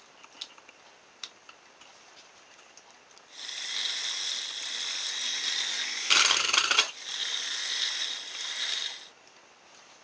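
Small battery-powered DC motor switched on about three and a half seconds in, running with a steady high whine for about six seconds as it turns the axle through a rubber-band pulley drive, then switched off. A brief louder rattle comes in the middle of the run, and a few faint clicks of handling come before it.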